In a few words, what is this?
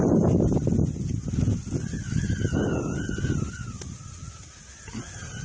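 wind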